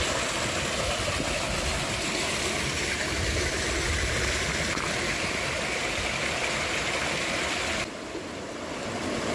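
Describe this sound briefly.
A rain-swollen stream steadily rushing and splashing over rocks and small stone weirs.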